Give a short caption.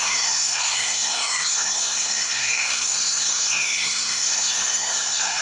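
Tropical forest ambience of birds and insects.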